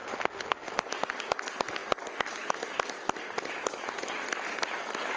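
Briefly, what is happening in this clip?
Audience applauding: dense clapping that breaks out right after the piece ends and carries on steadily, with single sharper claps standing out here and there.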